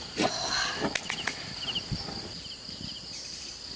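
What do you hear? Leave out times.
Insects droning steadily in two high tones, with sharp knocks and snaps of dry sticks being laid and broken for a small wood fire.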